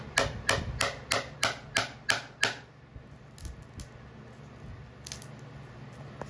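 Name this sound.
chisel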